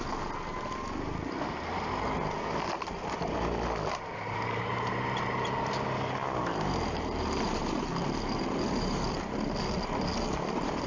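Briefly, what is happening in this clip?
An old MTD single-stage snowblower converted to a high-current electric motor, its motor and auger running under load as they chew through deep snow and throw it. The motor draws nearly 400 amps under load. The sound is loud and steady.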